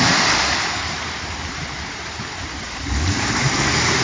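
Jeep Wrangler's wheels churning through a muddy water hole, muddy water splashing and spraying, with the engine running under load. The engine eases off about a second in and picks up again about three seconds in.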